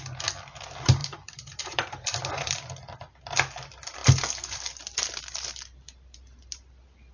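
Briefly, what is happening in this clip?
Plastic bags crinkling and cardboard packaging being handled, with scattered light knocks and rustles.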